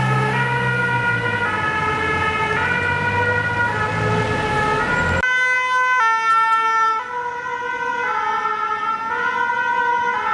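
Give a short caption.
Two-tone 'pin-pon' siren of Paris Fire Brigade emergency vehicles, alternating steadily between a higher and a lower note.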